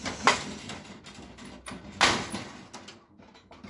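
Handling noise as a plastic fluorescent-tube starter is twisted in its socket inside a metal louvered light fixture: a short scrape about half a second in and a longer scraping rub just after two seconds.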